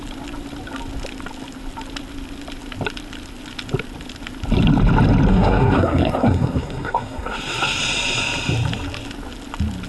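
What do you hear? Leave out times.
Scuba diver breathing through a regulator, heard through a GoPro's underwater housing.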